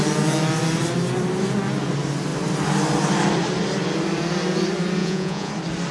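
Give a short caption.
Several Rotax 125 cc two-stroke racing kart engines running hard together, their pitches rising and falling as the karts pass.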